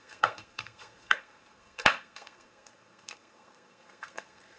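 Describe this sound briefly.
Snap latches of a hard plastic carry case clicking open and the lid being lifted: a series of sharp clicks and knocks.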